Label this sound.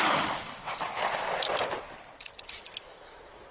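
pistol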